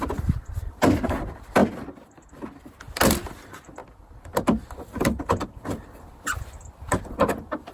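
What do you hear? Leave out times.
A stock plastic bonnet scoop being prised off a Mini Cooper S's bonnet with a plastic trim removal tool: a run of about ten sharp clicks and snaps as its plastic clips pop loose.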